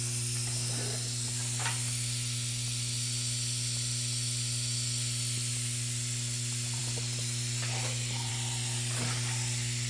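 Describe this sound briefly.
Vibratory bowl feeder running.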